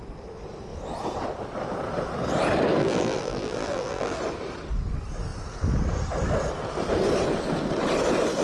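Arrma Outcast 8S EXB RC truck's brushless electric motor whining as it accelerates and eases off, with its tyres churning over sand and dirt.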